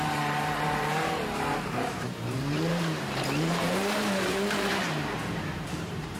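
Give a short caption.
Off-road 4x4 engine working hard under load, held at steady high revs.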